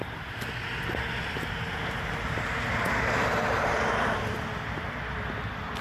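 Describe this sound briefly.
Road traffic passing by.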